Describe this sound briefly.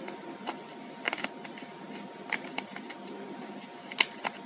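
Paper modules being folded and creased by hand: irregular small crackles and snaps of stiff paper, scattered through the whole stretch.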